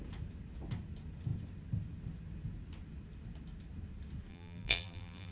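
A soft-structured baby carrier's straps and webbing being handled and adjusted: low rustling and bumping with a few soft clicks, and one sharp click near the end.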